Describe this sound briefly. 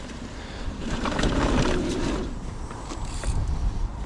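Mountain bike being ridden over a dirt trail: tyres rolling and crunching on the ground and the bike rattling over bumps, with wind rumbling on the microphone. The noise swells and eases several times as the rider speeds up and slows down.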